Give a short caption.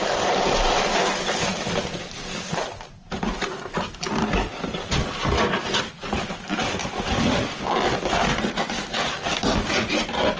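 Paper packing rustling and crinkling as hands dig through shredded paper filler and unwrap tissue paper in a cardboard box.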